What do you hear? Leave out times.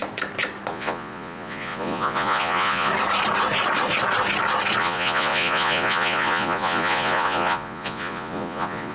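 Metal spoon stirring breadcrumbs, seasoning and egg in a plastic bowl.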